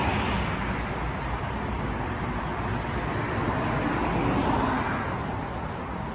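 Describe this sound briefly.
Road traffic.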